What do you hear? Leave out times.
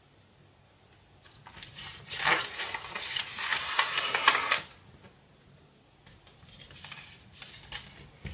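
Glossy magazine pages being turned and smoothed flat by hand, in four separate rustling bouts with short quiet gaps between them.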